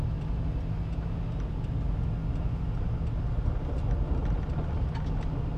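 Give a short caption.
Car driving slowly on a wet, snow-edged road, heard from inside the cabin: a steady engine and road rumble with a low hum, and a few light clicks.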